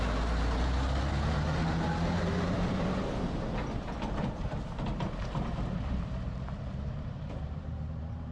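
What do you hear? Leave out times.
Diesel engine of a Volvo semi-truck with trailer pulling away and driving off.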